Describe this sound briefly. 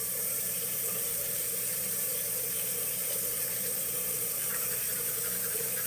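Bathroom sink faucet left running into the basin, a steady rush of water.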